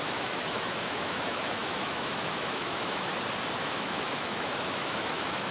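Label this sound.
waterfall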